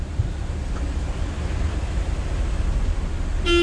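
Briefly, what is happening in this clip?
Steady low rumble of a Volvo B9R multi-axle coach's diesel engine and road noise, heard from inside the cabin while driving.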